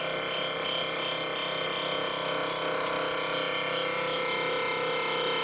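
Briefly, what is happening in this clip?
A block surfacing machine's spinning cutter head is machining the cast-iron deck of a Ford four-cylinder flathead block, giving a steady loud whine with a strong tone.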